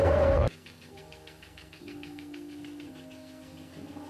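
A louder sound breaks off abruptly near the start, leaving faint bird calls: a quick run of high chirps and a few low, held notes.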